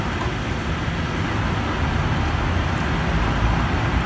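Steady outdoor background rumble, strongest in the low end and even throughout, with no distinct events.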